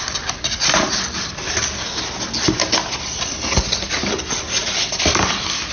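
Corrugated cardboard being handled: rustling and scraping as the flaps of a cardboard record mailer are unfolded and pressed flat, with a few sharper knocks of cardboard against the floor.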